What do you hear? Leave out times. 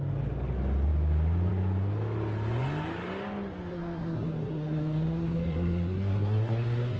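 Engines of several off-road 4x4s and ATVs running and revving, their pitch rising and falling repeatedly.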